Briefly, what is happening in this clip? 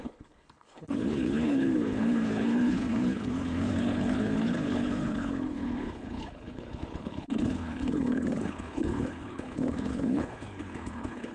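Dirt bike engine running under way on a rough trail, its pitch rising and falling as the throttle opens and closes.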